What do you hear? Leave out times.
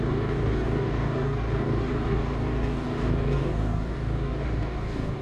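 Gravely Pro-QXT walk-behind tractor running steadily under load, its front brush-cutting deck chopping through tall weeds and brush.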